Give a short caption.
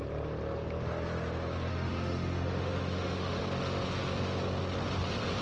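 Honda Forza 300 scooter's single-cylinder engine pulling away.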